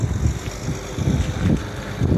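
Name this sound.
wind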